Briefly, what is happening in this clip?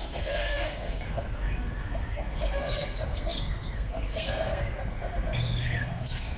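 Village ambience.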